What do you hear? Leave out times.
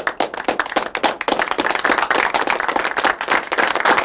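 Applause.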